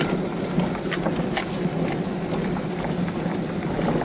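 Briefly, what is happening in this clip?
Car cabin noise while driving over a rough, potholed gravel road: a steady low drone of engine and tyres, with frequent knocks, clicks and rattles as the car bounces over stones and holes.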